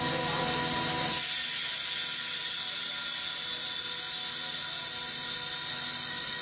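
PSA oxygen generation plant running: a steady machine hum with several held tones, which drops away abruptly about a second in, leaving a steady high hiss.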